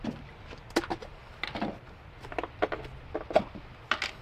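Irregular clinks and knocks of kitchenware being handled and set down on a truck tailgate during food prep: a camp bowl with a stainless-steel base, plastic tubs and utensils, a few of the knocks ringing briefly, the loudest about three and a half seconds in.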